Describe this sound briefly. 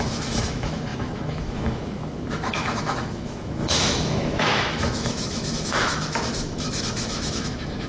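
Felt-tip markers rubbing and scratching across paper as two people colour.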